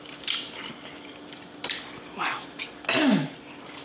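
Close-up eating sounds of seafood being chewed, with a few short sharp mouth or shell clicks. About three seconds in comes a brief vocal sound that falls in pitch, like a hummed "mm" or a throat clear. A faint steady hum runs underneath.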